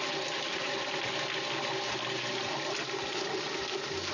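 Yardbird drum chicken plucker running: a steady motor hum and water spray, with irregular slaps and clicks as the birds tumble against the rubber fingers. The low hum changes pitch about four seconds in.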